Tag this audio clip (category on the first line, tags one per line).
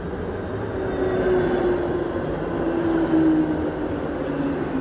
Sound effects > Vehicles
urban
Tram